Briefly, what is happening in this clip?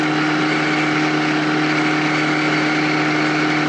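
Vehicle engine held at a steady cruising speed: a constant drone whose pitch does not change.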